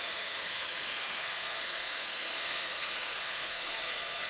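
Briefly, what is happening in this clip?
A 5-in-1 hot air styler with its curling barrel attached, switched on and blowing.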